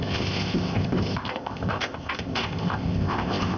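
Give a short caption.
Boat's inboard engine running steadily with a low hum, while water splashes and sloshes against the hull as a hooked tope shark thrashes at the surface. Scattered knocks come from the fish and tackle against the boat.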